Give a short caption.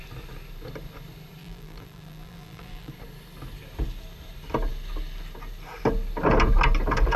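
Small open-wheel race car's engine, heard from onboard.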